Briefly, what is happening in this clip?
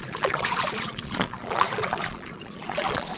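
Tall dry reeds rustling and crackling in irregular bursts as someone pushes through them at the edge of a shallow creek, with water sloshing underfoot.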